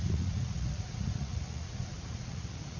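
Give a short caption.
Steady low outdoor rumble.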